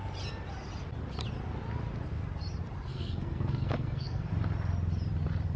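Steady low rumble of wind buffeting the microphone, with a few brief high chirps and light clicks over it.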